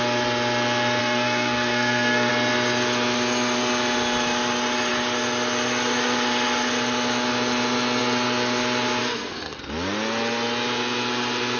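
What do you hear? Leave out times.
Two-stroke engine of a backpack motorised mist blower running at steady high speed while fogging insecticide.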